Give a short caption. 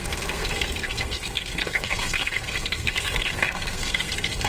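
Chicken breast skewers deep-frying in hot oil.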